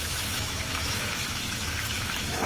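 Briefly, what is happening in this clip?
Bacon and diced Spam sizzling in oil in a nonstick frying pan while being stirred with chopsticks.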